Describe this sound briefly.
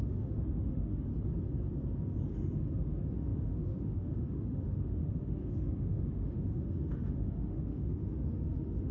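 Airbus A320neo in flight heard from inside the cabin over the wing: a steady, loud, low rumble of engine and airflow noise.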